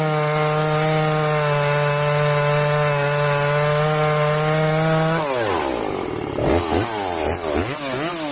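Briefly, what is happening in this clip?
Husqvarna 345 chainsaw's 45 cc two-stroke engine running at high revs while cutting through a log round, its pitch sagging slightly now and then under load.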